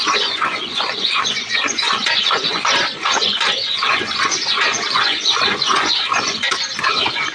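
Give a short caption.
Milk squirting in quick jets from a cow's teats into a steel bucket as it is milked by hand, giving a steady run of rapid swishing strokes.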